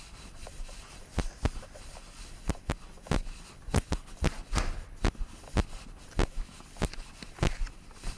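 A run of sharp, irregular pops and clicks, about two a second, over a low rumble.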